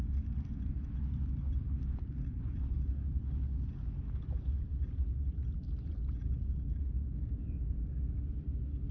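Steady low rumble of wind on the microphone, with faint scattered ticks over it, as a spinning reel winds in a hooked whiting.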